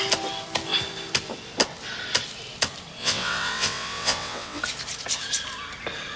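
Pestle pounding in a mortar, sharp knocks about twice a second, as herbs are crushed for a homemade medicine.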